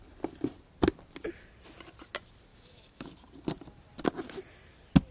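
Jigsaw puzzle pieces being handled and fitted together on a flat surface: scattered light clicks and taps, the sharpest one near the end.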